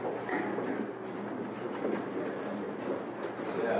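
Crowd murmur in a busy room: many indistinct voices blending into a steady hubbub, with a few faint clicks.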